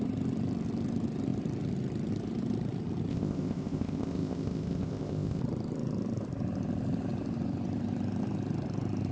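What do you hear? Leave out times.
Small motorcycle engines running steadily at cruising speed, heard from on board a moving scooter, their pitch wavering slightly with the throttle.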